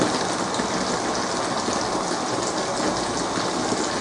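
Diced chicken and mushrooms frying in a wok, a steady soft crackling sizzle.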